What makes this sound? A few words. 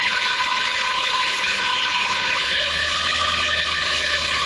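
spinning tyres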